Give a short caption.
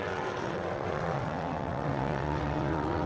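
Modern HEMI V8 drag cars running hard: a deep, steady engine rumble that revs and climbs in pitch through the gears as the cars accelerate.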